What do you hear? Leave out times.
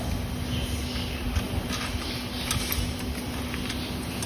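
Metal tube frame and canvas seat of a swing chair being handled and fitted together on cardboard: scattered clicks and short rustling scrapes, over a steady low hum.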